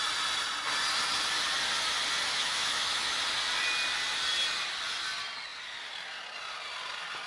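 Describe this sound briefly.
Bosch handheld circular saw running and cutting through a wooden sheet.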